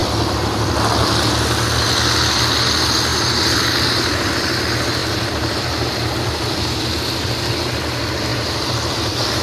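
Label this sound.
diesel locomotive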